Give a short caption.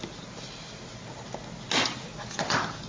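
Sharp clicks and taps of plastic and metal as a BlackBerry Z10's inner plastic frame is pried loose with a metal spatula tool and the phone is handled on a desk.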